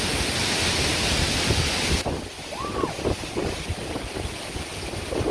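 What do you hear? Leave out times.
A waterfall rushing in a dense, steady roar of falling water.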